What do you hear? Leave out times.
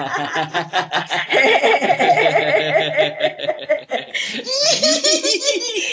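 A man and a woman laughing heartily together in a laughter-yoga exercise, with loud open-mouthed ha-ha laughter in quick repeated pulses.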